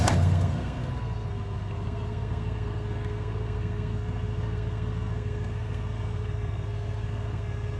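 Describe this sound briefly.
Keys jangling and clicking.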